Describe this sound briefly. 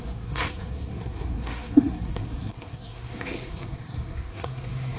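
Wooden rolling pin rolling and rubbing thin dough on a wooden board, over a steady low rumble, with light clicks and two brief sharp sounds.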